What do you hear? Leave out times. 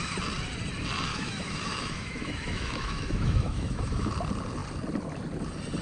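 Wind buffeting the microphone over open sea, with water lapping against a kayak's hull.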